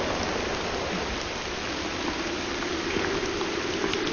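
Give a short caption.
Steady rain falling.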